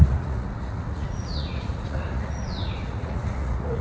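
A bird calls twice, each a quick note falling in pitch, over a steady low background rush.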